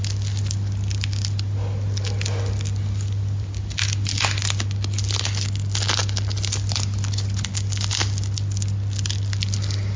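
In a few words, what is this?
plastic film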